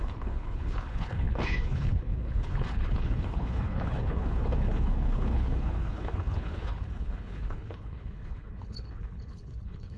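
Wind buffeting the microphone, with one short high meow from a tabby cat about one and a half seconds in.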